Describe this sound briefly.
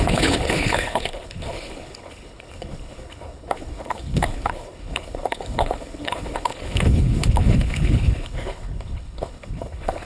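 Mountain bike riding over a dirt trail: tyres on dirt and rocks with frequent rattles and knocks from the bike and its camera boom mount. It is quieter for the first stretch.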